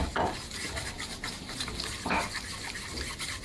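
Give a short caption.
Chopsticks scraping and stirring half-set scrambled egg in a small nonstick frying pan: a few faint, separate scrapes and taps against the pan as the eggs begin to set.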